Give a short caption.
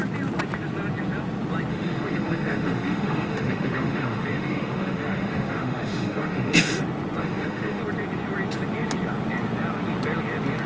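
Steady road and engine noise inside a moving car's cabin.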